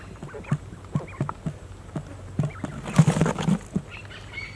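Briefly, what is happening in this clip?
Quail pecking with scattered light taps.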